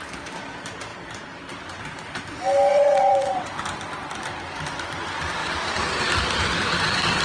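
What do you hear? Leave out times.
Polar Express toy train's whistle sounding three short two-tone blasts.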